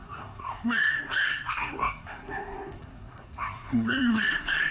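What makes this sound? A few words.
puppy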